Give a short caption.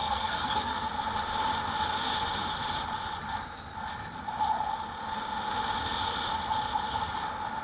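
E-bike in motion on the road: a steady high whine over wind and tyre rumble.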